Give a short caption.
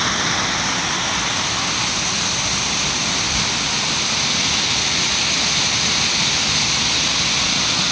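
Steady rushing background noise with no distinct source.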